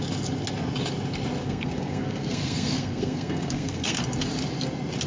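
Steady low hum of a car's cabin, with a few faint crunches and paper-wrapper rustles as a person chews a seasoned Taco Bell french fry.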